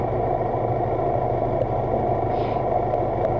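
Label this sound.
motorcycle engine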